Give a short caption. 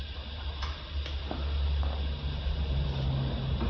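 Scattered knocks and clicks of a car's rear door and hand tools being handled, over a low steady hum.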